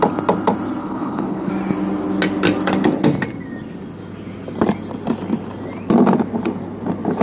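Petrol pump humming as a fuel nozzle is handled with sharp clicks and clunks; the hum stops a little before halfway as the nozzle is hung back on the pump. Later, a cluster of clicks and knocks as the fuel cap is screwed on and the filler flap shut.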